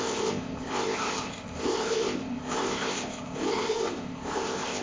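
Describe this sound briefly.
UV inkjet printer running.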